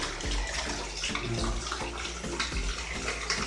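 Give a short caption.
Water from a Shimizu PS135E electric pump gushes out of a plastic tap in a strong stream and splashes into a basin that is partly full of water. The steady flow is the sign that the pump has primed and is drawing water up from the bored well now that a leaking joint is sealed.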